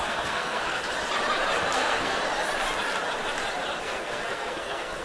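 Theatre audience laughing, many people at once, the laughter building over the first couple of seconds and then holding steady.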